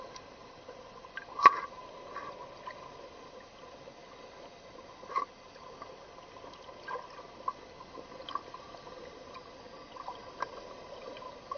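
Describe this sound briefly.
Water heard with the camera held just under the surface.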